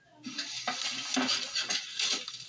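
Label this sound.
footsteps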